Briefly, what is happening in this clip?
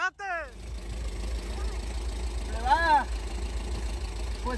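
Dune buggy's air-cooled Volkswagen Beetle (Vocho) flat-four engine revving hard in repeated surges as the buggy climbs a steep dirt slope.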